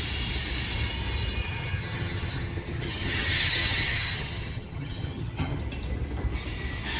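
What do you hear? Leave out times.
Loaded freight train of gravel hopper cars rolling past with a steady low rumble.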